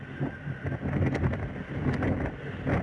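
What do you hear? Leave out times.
Cyclone-force wind gusting and buffeting the microphone in heavy rain, in loud rushing surges.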